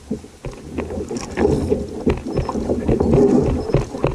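Water sloshing and slapping against a fishing kayak's hull, with scattered knocks and clicks.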